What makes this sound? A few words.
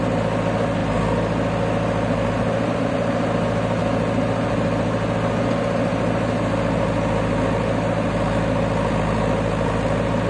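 diesel engine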